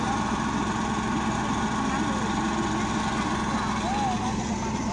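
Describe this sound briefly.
Engine of a small crane truck idling steadily with a constant low hum, running to power the truck-mounted boom crane.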